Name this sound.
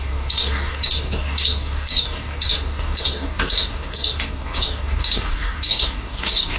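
bird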